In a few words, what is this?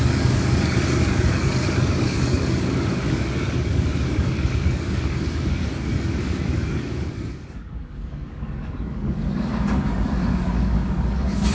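diesel locomotive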